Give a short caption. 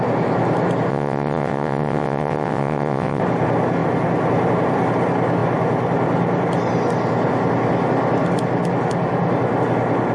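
Cruise boat's engine running steadily under way, heard on board as a constant drone over the rush of water and wind.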